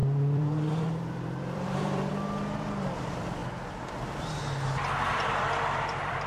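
Dodge Challenger Hellcat's supercharged V8 heard from inside the cabin as the car pulls away. The engine note rises steadily for about three seconds, then settles to a steadier drone.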